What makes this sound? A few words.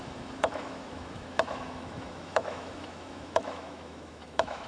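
felling wedge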